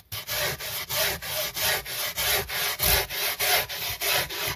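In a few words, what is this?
scrubbing brush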